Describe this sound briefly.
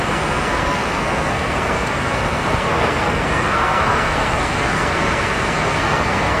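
Steady, unbroken din of diesel engines and heavy machinery, such as a fire engine's pump and excavators working a collapsed-building debris pile.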